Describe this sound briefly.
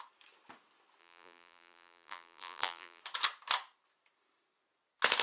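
KWC Mini UZI CO2 airsoft submachine gun firing on full auto.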